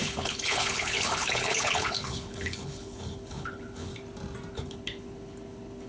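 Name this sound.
tap water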